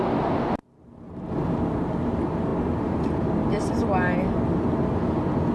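Steady car cabin road and engine noise from a moving car. It cuts out abruptly less than half a second in and fades back up over about a second, with a short vocal sound around three and a half seconds in.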